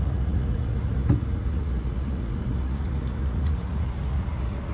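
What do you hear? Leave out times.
Heavy truck's diesel engine idling with a steady low rumble and a faint steady tone, with a few light clicks and knocks over it. The driver cannot place one sound from the truck.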